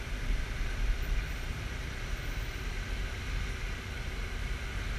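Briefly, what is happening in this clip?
Motorcycle riding along, a steady low rumble of engine and road noise mixed with wind rushing over the mounted camera's microphone.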